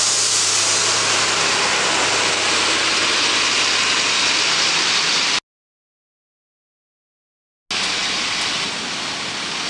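Coach bus pulling out close by: a steady rush of engine and running noise with a low engine hum. The sound cuts out completely for about two seconds midway, then carries on a little quieter as the bus moves off.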